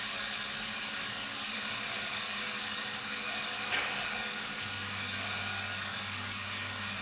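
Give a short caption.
Electric heat gun blowing steadily, its fan running with a low hum, as it melts wax on a smoke-fired clay pot.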